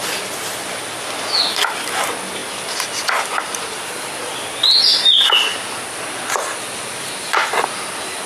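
Chef's knife slicing a green bell pepper on a wooden chopping board: a handful of sharp, irregularly spaced knocks as the blade meets the board. A bird chirps twice with short falling calls.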